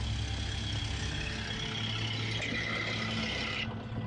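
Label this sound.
jetter engine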